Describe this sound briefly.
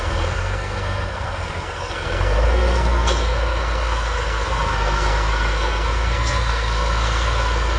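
SAME Laser 150 tractor's diesel engine running steadily under load, pulling a mouldboard plough.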